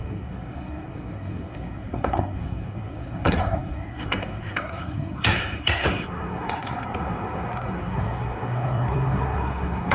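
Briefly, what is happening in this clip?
A slotted ladle knocking and clinking against a stainless-steel wok while stirring stock, a scattered run of sharp clinks.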